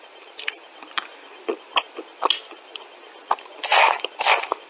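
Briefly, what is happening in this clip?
Dry clay chunks being bitten and chewed.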